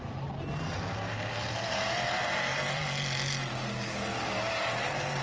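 Mega mud truck's engine running hard at high revs as it tears across a dirt course, its pitch wavering up and down with the throttle.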